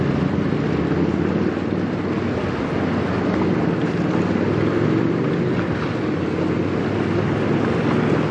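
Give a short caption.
Strong wind buffeting the microphone over choppy river water, with a steady low engine hum underneath.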